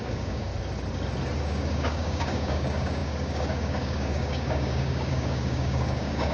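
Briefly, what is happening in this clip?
Opal drilling rig running under load as its large drill bucket bores into the ground.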